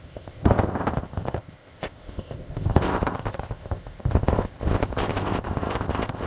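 Wind buffeting the microphone of a camera riding in a moving vehicle, in uneven gusts, with the vehicle's running noise underneath.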